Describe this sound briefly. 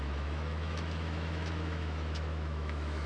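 Heavy diesel engine of a logging machine running hard and steadily.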